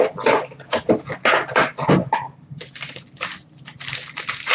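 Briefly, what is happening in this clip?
Foil wrappers of Upper Deck Artifacts hockey card packs being torn open and crinkled by hand: a string of short, irregular crackling rips.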